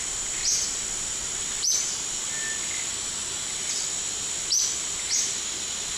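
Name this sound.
birds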